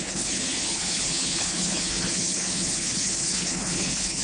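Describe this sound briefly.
1500 W handheld fiber laser cleaning head ablating rust and oxide off a steel panel: a steady, even sizzling hiss, over several steady low tones from the machine.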